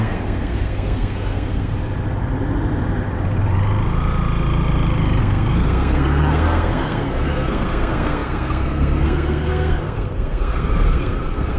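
Honda motorcycle's engine running under way, heard from the rider's helmet over a steady low rumble; the engine note climbs for a couple of seconds, drops back about seven seconds in, and falls again near the end.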